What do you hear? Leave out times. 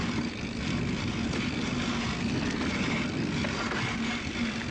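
Mountain bike rolling fast downhill on dirt singletrack: a steady rush of wind on the handlebar-mounted camera's microphone, mixed with tyre noise and the bike's rattle over bumps.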